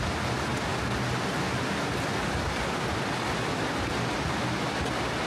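Steady rush of running water from a stream or falls along the trail, with a few faint footstep ticks of the hiker walking.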